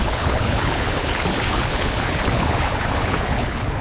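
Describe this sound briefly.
Fast river current rushing over a shallow riffle around a kayak, a steady hiss of moving water, with a low rumble of wind on the microphone.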